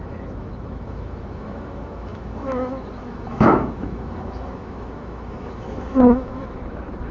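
Honeybees buzzing steadily around open beehives, with two sharp knocks as the wooden hive parts are handled, about three and a half and six seconds in, the second the louder.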